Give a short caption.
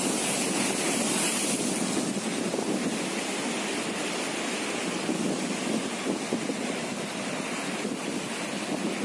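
Sea surf breaking and washing over a rocky shore, a steady rushing noise.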